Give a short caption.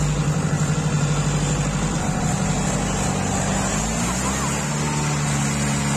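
Mahindra tractor diesel engine running steadily while the tractor drives through deep water, with water churning and splashing around the rear tyres.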